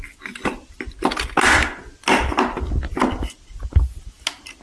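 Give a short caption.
Hand tools and metal engine parts clinking and knocking at irregular intervals as a motorcycle cylinder head is assembled and fitted by hand, some strikes ringing briefly.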